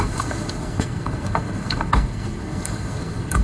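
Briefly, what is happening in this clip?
Hands handling cables and parts inside a desktop PC case: scattered light clicks and taps of plastic and metal.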